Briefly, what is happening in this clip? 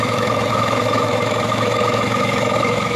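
Ryobi 16-inch variable-speed scroll saw running, its reciprocating blade cutting through a wooden board with a steady mechanical hum and whine.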